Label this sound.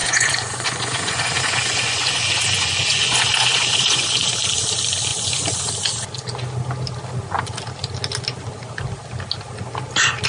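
soda fizz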